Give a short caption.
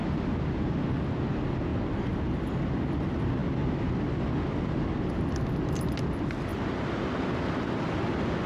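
Steady rushing of fast, turbulent tailwater current below a dam's powerhouse.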